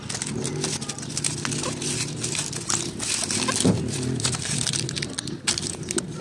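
Aluminium foil tape crinkling, and its paper backing rustling as it is peeled off, while the foil is pressed down by hand: quick, irregular crackles.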